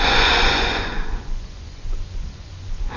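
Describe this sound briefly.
A woman breathing softly and slowly close to the microphone, ASMR-style.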